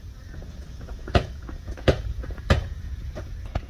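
Footsteps on a hard store floor: a handful of sharp knocks about two-thirds of a second apart over a low, steady background hum.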